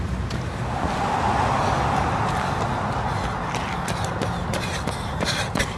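Running footsteps on pavement, faint and scattered, under a soft rushing noise that swells and fades in the middle. Two sharp knocks come near the end.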